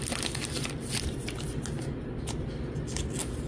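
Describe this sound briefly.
Baseball trading cards being thumbed through by hand, card stock sliding and flicking against card with light, irregular clicks and rustles.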